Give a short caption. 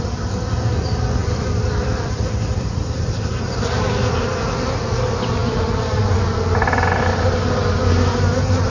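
Many honeybees buzzing in a steady hum as they crowd around a sugar-syrup feeding spot. Single bees fly close past now and then, making a few brief louder swells.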